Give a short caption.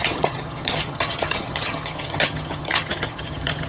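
A lovebird snipping and tearing at a sheet of paper with its beak.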